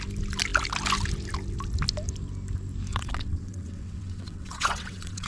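Water splashing and trickling through a woven bamboo basket as hands lift and handle a turtle in shallow water, in irregular splashes and drips. A steady low hum runs underneath.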